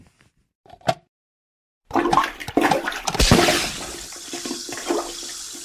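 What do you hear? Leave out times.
Toilet flushing.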